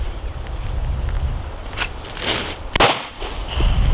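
A single gunshot about three seconds in, sharp and sudden, fired at a paper and cardboard 3D training target.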